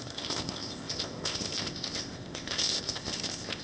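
Poker chips clicking against each other as they are handled, a run of irregular sharp clicks.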